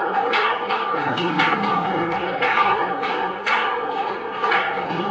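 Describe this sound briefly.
Church tower bells ringing a Spanish repique.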